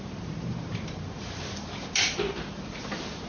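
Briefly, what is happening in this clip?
A few separate mechanical clicks and clunks from a vintage turntable's mechanism and controls as it is stopped and handled, with its tonearm returned to rest, over a faint steady hum.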